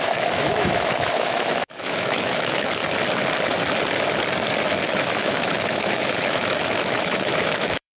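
Steady rain falling, an even hiss with a brief dropout about one and a half seconds in, stopping abruptly near the end.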